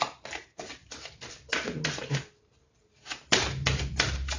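A deck of oracle cards being shuffled by hand: quick runs of card slaps and flutters, with a short pause a little past halfway. The last second is louder, with a low rumble under the shuffling.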